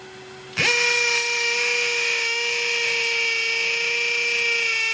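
Flex FX1271T 24V brushless hammer drill boring into concrete with a masonry bit on speed 2 with turbo off. It starts suddenly about a second in and runs at a steady pitch.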